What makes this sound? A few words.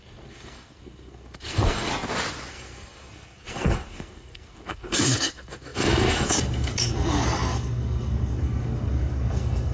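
cat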